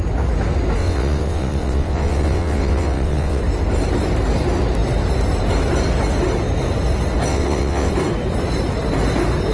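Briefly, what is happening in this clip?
Elevated subway train running on the steel el structure overhead, a loud steady noise throughout.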